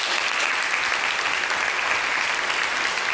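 Audience applauding, starting all at once and then keeping up a steady clapping.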